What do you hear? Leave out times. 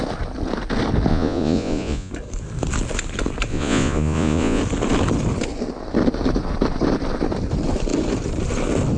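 Mountain bike riding down a snow-covered trail: wind buffeting the camera microphone over the rolling tyre noise, with frequent knocks and rattles as the bike goes over bumps.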